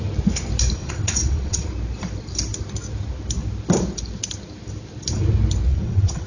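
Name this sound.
cat with ornament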